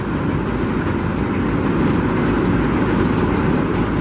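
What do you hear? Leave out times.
Claas Dominator 68 combine harvester's diesel engine running steadily at idle, a continuous low mechanical rumble.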